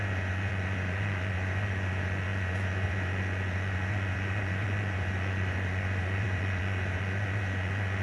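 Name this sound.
hum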